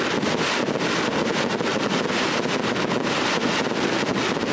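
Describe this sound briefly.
Fireworks finale: a dense, continuous barrage of shell bursts and crackling stars, the reports so close together that they merge into one steady wall of noise.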